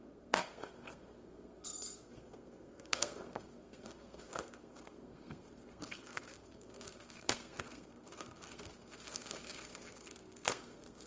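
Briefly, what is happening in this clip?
Clear plastic wrapping crinkling and rustling as it is handled and pulled off a new cylinder-head gasket, in bouts with pauses between, mixed with a few sharp clicks and taps.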